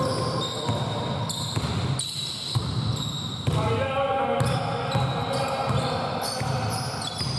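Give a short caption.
A basketball bouncing on a hardwood gym floor as it is dribbled in play, with players' voices calling out, all echoing in a large hall.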